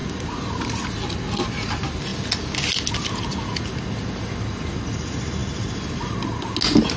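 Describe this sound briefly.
Spring-loaded desoldering pump (solder sucker) firing at a solder joint on a mouse circuit board.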